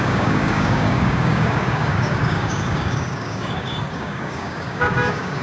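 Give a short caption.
Busy city street traffic: car, motorbike and bus engines running steadily as vehicles pass.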